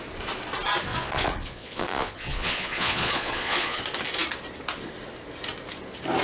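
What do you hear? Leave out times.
Crackling and rustling of a sheet of 3M adhesive transfer tape and its paper liner as it is handled and smoothed onto an aluminum bed plate, with scattered clicks and taps.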